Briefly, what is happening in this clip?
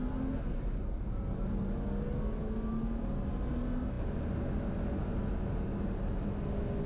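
BMW E30's naturally aspirated M30 straight-six heard from inside the cabin under full load on track. The engine note climbs slowly through the revs and drops suddenly at each upshift, several times.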